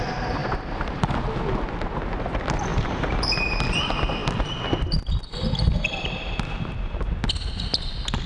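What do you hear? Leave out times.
Basketball being played on a hardwood gym floor: the ball bouncing, short high-pitched sneaker squeaks, and players' voices.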